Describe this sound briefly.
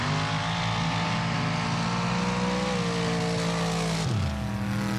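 Formula Offroad sand drag cars running flat out at high revs, engines held steady at a high pitch.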